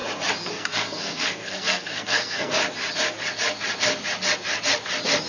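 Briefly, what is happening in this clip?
Japanese pull saw cutting across a timber beam in quick, even strokes.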